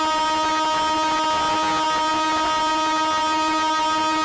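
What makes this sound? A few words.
siren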